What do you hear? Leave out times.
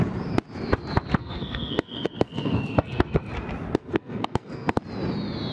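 Aerial fireworks going off in a rapid barrage of bangs and crackling.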